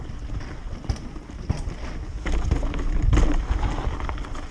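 Mountain bike rolling fast down a leaf-strewn dirt trail: a steady low rumble of tyre and ground noise with frequent knocks and rattles from the bike over bumps, loudest a little over three seconds in.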